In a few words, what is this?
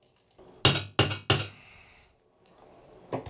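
hammer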